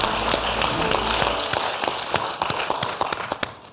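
Applause from a few people clapping by hand, the claps thinning out and stopping shortly before the end.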